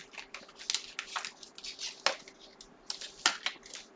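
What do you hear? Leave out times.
Trading cards and clear plastic sleeves or holders being handled: short spells of crinkling, scraping and tapping with quiet gaps between them.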